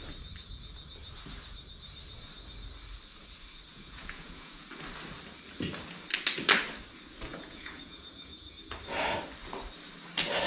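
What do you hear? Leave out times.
Footsteps and camera handling as a person walks slowly over a floor.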